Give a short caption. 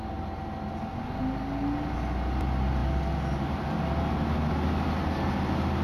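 Diesel railcar's engine and running gear heard from inside the carriage as the train gathers speed.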